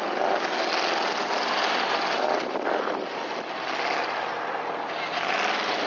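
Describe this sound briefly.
Engine of a 2½-ton Chevy mud truck running hard at high revs as the truck churns through deep mud.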